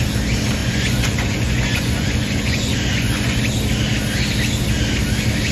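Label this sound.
cat scratching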